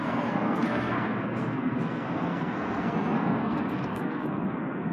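Mitsubishi L200 pickup's engine idling: a steady, even running sound.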